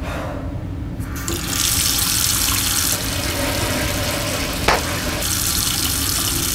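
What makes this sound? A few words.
water tap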